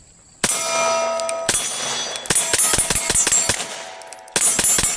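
A string of 9mm pistol shots from an HK P30L fitted with an HK Parts muzzle brake: two single shots about a second apart, then quick runs of several shots. A metallic ringing hangs on after the shots.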